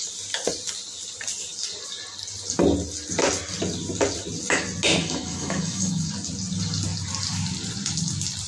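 A few light clicks and taps of a bottle and kitchen things being handled, over a faint low hum that starts about two and a half seconds in.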